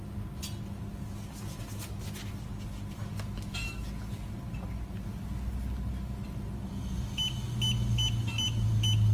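Handheld breathalyser beeping while a breath sample is blown into it: a run of short high beeps, about three a second, starting in the last couple of seconds, then one longer tone. A steady low hum runs underneath.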